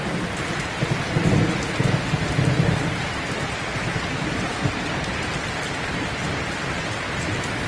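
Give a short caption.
Steady rain with low rumbles of thunder swelling up several times.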